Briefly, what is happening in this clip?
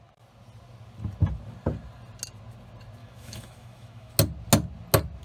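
Bolts being tapped down through a camper floor and frame with a hand tool used as a hammer. A few separate knocks come first.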